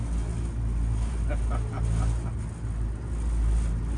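Engine of an amphibious duck tour boat running steadily as it cruises on the water, a low even drone heard from inside its open passenger cabin.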